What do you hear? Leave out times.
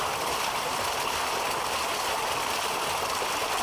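Water gushing hard from an inflow pipe into a hatchery pool, a steady loud splashing rush.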